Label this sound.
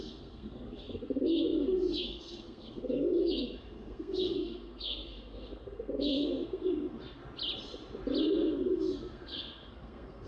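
pigeon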